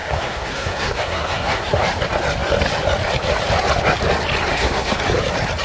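A large pack of St. Bernard dogs being walked: dog sounds with many short clicks over a steady outdoor background.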